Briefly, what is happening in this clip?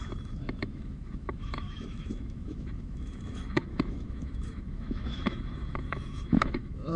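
Steady low wind rumble on the microphone, with scattered sharp clicks and knocks from handling the fishing rod and spinning reel.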